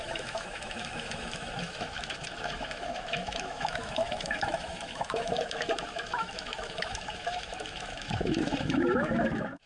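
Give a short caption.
Underwater ambience picked up by a diver's camera: a steady watery wash dotted with clicks and crackles.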